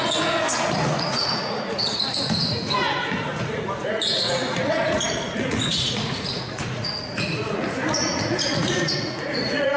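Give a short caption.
Live basketball play in a large gymnasium: a basketball dribbling and bouncing on the hardwood floor, with sneaker squeaks and players calling out on the court.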